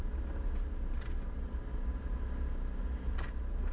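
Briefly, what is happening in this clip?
Car driving slowly on a concrete road, heard from inside the cabin: a steady low rumble of engine and tyres.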